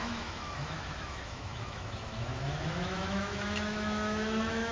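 A motor engine running, its pitch rising steadily over a couple of seconds and then holding level.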